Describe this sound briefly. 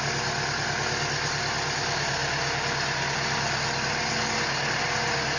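LS 4047 compact tractor's 47-horsepower diesel engine running steadily as the loader/backhoe tractor drives along.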